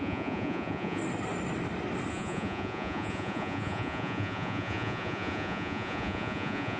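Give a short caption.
A train of passenger coaches rolling past close by: a steady rumble of wheels on rail.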